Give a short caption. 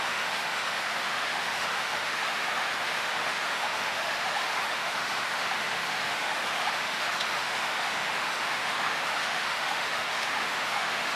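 Steady rain falling in a forest: an even hiss with scattered sharp ticks of individual drops.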